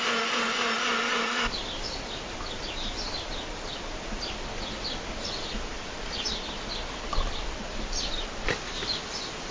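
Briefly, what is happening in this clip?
Small personal blender running steadily as it purées watermelon into juice.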